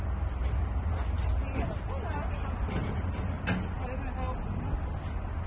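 Knocks and clanks of a heavy wheeled piece of equipment being pushed up into the back of a van, a few sharp knocks standing out over a steady low rumble.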